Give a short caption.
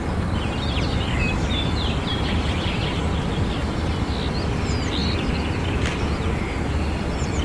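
Small birds chirping and singing in many short calls over a steady low rumble of outdoor background noise.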